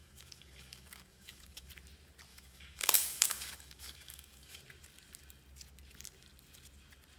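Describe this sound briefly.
Glitter slime being stretched, folded and pressed by hand: a run of soft sticky crackles and small pops.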